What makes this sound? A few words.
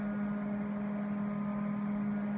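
exhaust fan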